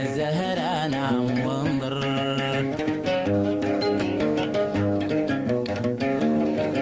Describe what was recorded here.
On Tuti island (Djazira Tuti)i recorded taxi driver and singer Abdellatief Ahmad Idriss.